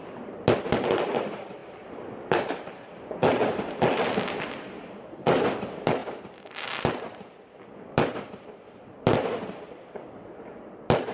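Fireworks going off shot after shot, a sharp bang about every second, each with a short hissing tail. The shots thin out toward the end.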